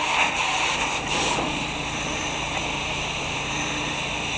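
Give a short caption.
Fire hose nozzle spraying water into a burning car, a steady rush of water splattering on the car body and cabin; the noise dips briefly a few times.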